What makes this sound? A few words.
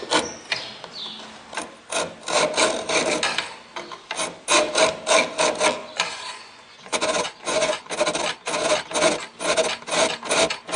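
file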